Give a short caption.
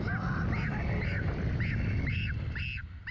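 Two young riders on a Slingshot reverse-bungee ride screaming and yelling, with wind rumbling over the ride's on-board microphone.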